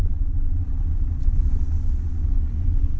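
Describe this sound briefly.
Off-road 4x4 driving up a gravel trail.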